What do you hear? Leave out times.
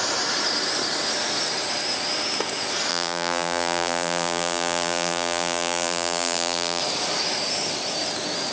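Parkside Performance PPWD 30 A1 workshop wet-and-dry vacuum running at full suction, its bare stainless steel tube pulling up a pile of wood shavings.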